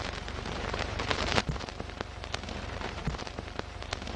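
Old-film crackle on a countdown leader: faint hiss with many scattered clicks and pops over a low steady hum.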